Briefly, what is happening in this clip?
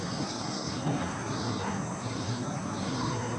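Summer insect chorus: a steady high-pitched drone.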